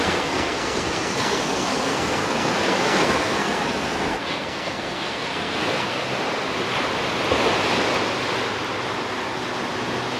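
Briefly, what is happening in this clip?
Small surf breaking and washing up onto a sandy beach.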